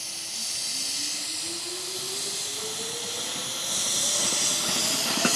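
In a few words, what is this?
electric train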